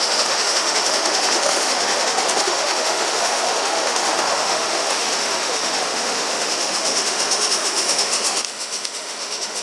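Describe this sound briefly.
Gauge one live-steam model locomotive running with a train, giving rapid, even exhaust chuffs over a steady hiss of steam.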